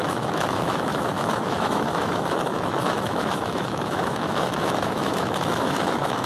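Steady engine and road noise of a moving passenger van, heard from inside the cabin, even throughout with no distinct events.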